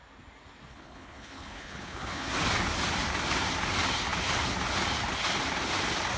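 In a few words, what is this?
train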